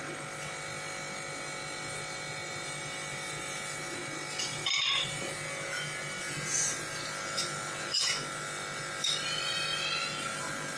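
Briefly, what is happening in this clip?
Metal forks clinking a few times against glass dishes as a kabab is turned in beaten egg and breadcrumbs, over a steady faint electrical hum.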